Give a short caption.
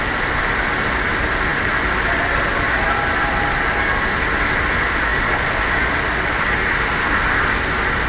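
Steady hum and hiss of indoor ice-rink ambience, with a low rumble and no distinct puck, stick or skate sounds standing out.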